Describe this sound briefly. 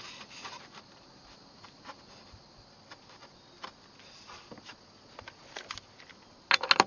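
Power drill running in two bursts.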